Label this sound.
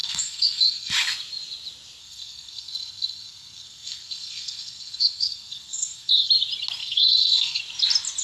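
bird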